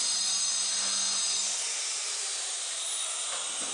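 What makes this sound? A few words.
power saw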